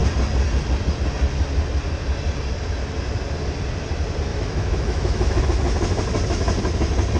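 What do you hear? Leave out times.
Loaded coal hopper cars of a freight train rolling past, steel wheels rumbling and clicking over the rail joints in a continuous deep rumble that swells and eases a few times.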